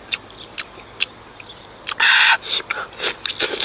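Crispy fried chicken being torn and eaten: scattered sharp crackles from the fried coating, a short loud rasp about two seconds in, then a run of quick crunchy clicks near the end as it is bitten and chewed.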